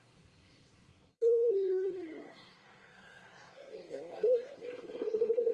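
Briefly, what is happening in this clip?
Barbary dove (ringneck dove, 'puter') cooing: about four rolling, trilled coos, each ending in a long note that slides down in pitch. Fainter high chirps sound between the coos.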